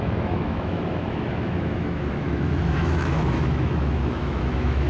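Egli Kawasaki 1000's air-cooled inline-four engine running at a steady idle, getting a little louder about halfway through.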